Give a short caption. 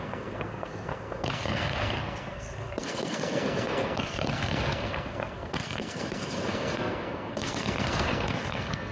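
A 25-shot firework cake of 2-inch peony shells with glitter centres firing in sequence.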